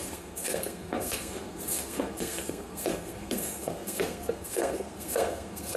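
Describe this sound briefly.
Metal knife chopping and scraping through frozen ice-cream base in a plastic bowl.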